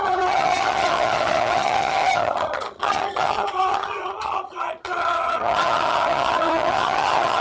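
A group of men chanting and shouting together in a small changing room, with clapping. There is a long held shout, then a choppier stretch about two and a half seconds in, then another long held shout.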